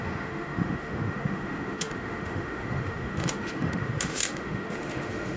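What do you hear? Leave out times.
Scissors snipping paper.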